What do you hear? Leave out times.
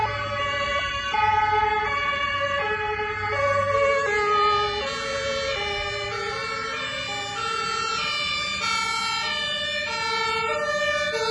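German fire-service two-tone sirens (Martinshorn) sounding, stepping back and forth between two pitches.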